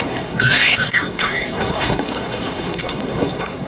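A metal fork clinking and scraping against a plate a few times about a second in, with quiet chewing of a mouthful of food.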